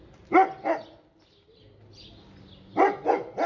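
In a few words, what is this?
dog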